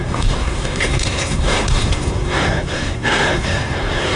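Several sharp clicks and knocks in the first two seconds, then a man's heavy breaths.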